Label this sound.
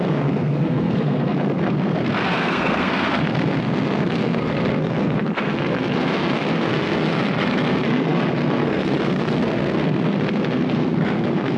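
roar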